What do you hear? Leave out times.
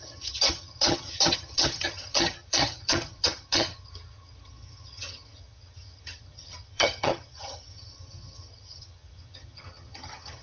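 Kitchen knife chopping fresh coriander leaves on a cutting board: a few scattered strokes.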